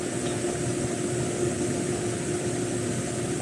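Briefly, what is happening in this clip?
Boiler-room machinery running steadily: a loud, even hum with a constant mid-pitched tone and a thin high whine above it.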